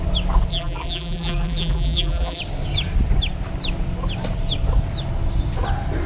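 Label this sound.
bird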